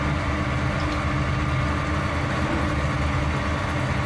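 XYZ ProTurn ELX lathe spindle running steadily in reverse to back a tap out of a freshly tapped steel bushing, with coolant splashing off the spinning chuck.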